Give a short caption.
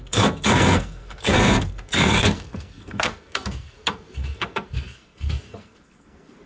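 Tool work on a pickup's engine bay while a cold air intake is fitted: several bursts of rapid clicking and knocking, separated by quieter gaps.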